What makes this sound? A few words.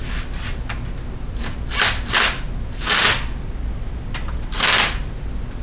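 cordless drill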